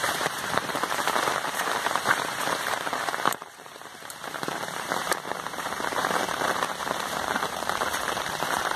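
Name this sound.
rain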